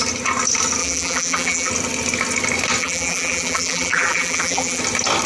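Chopped garlic frying in a little hot refined oil in an aluminium pot: a soft, irregular sizzle of small crackles and pops.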